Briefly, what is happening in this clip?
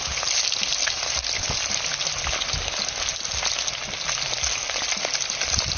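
Pomfret fish pakora frying in hot oil, a steady dense sizzle with irregular low knocks.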